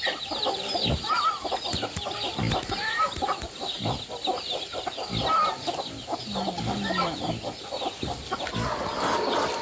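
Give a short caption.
Chickens clucking, with many short, high calls packed closely together throughout and scattered sharp clicks.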